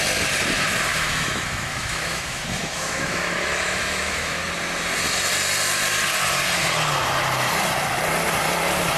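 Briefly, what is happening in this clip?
Sodi RX250 rental karts lapping a wet track. The engines rise and fall in pitch as the karts accelerate and brake, with a hiss of tyres on the wet asphalt.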